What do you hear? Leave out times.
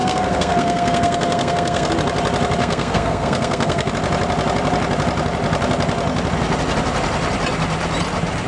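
Farm tractor engine running hard under full load while pulling a weight-transfer sled, its exhaust a rapid, continuous string of loud pulses.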